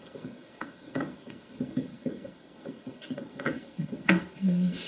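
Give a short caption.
Irregular light clicks and knocks of metal parts as a motorcycle clutch basket with its primary driven gear is worked by hand back onto the engine's shaft.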